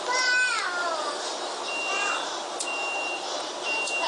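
A recording played back through a small Sony recorder's speaker: a high, pitched cry about a second long that falls in pitch, then a shorter one, over steady hiss. A faint high beep repeats on and off from halfway, with one sharp click.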